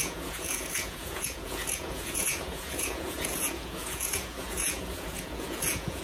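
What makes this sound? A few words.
hand-stripping tool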